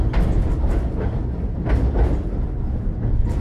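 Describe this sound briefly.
Inside the passenger saloon of a Tatra T3A tram running along the track: a steady low rumble with frequent clicks and knocks from the wheels on the rails, and a faint steady whine.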